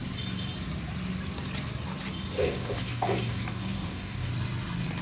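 Metal spoon scraping the soft meat out of a young coconut shell: faint, irregular scrapes over a steady low hum.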